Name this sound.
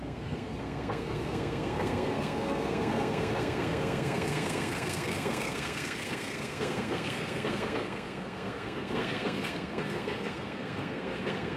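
passing train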